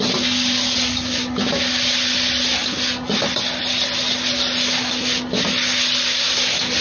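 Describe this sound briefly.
Rice noodles and egg stir-frying in a hot wok, sizzling steadily.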